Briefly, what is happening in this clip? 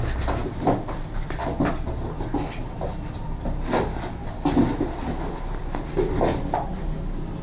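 A kitten scrabbling at and biting a cloth: irregular rustling and scratching.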